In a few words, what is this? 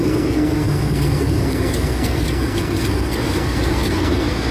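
tram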